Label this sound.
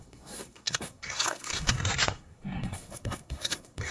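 electrical wire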